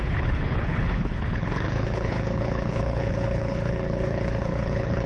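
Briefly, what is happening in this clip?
Go-kart engine at racing speed, recorded close up from the kart's roll bar: the engine note climbs on the straights and drops away briefly for the corners, several times over.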